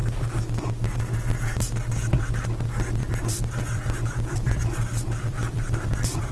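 Apple Pencil tip writing in cursive on an iPad Pro's screen protector: a run of light, irregular taps and strokes, over a steady low hum.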